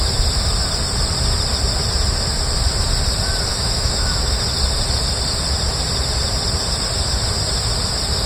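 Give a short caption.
Steady high-pitched chorus of insects such as crickets, continuous and unchanging, over a low rumble.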